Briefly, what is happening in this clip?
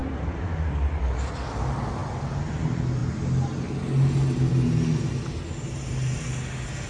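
Street traffic: a car engine running and pulling away.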